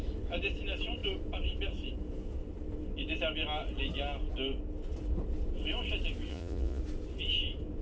Clermont-Ferrand, France - Clermont-Ferrand station
Taking the train in the Clermont-Ferrand station, on a quiet thuesday morning.
2 May, ~08:00